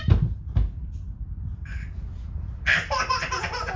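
Toddlers playing: two low bumps in the first second, then, about three seconds in, a young child's loud, high-pitched squealing laugh.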